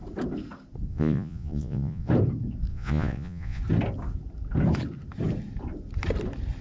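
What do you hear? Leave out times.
Small waves slapping irregularly against the hull of a small fishing boat on choppy water.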